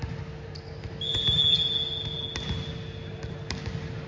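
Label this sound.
whistle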